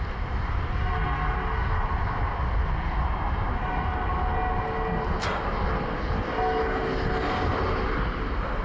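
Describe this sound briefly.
Wind buffeting the microphone and tyres hissing on wet asphalt as a road bike rolls downhill.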